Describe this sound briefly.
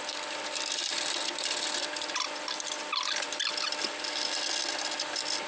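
Small fine-toothed reversible ratchet (Wera Tool-Check Plus) clicking rapidly as bolts are run up by hand: a dense, uneven patter of light ticks.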